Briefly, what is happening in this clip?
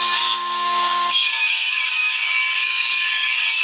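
Table saw running with a steady hum while its blade cuts wooden boards fed on a sled, in three long cuts with short pauses between them.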